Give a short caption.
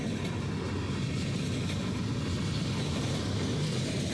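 Freight train of coke hopper cars rolling past at close range: a steady, loud rumble of steel wheels on the rails.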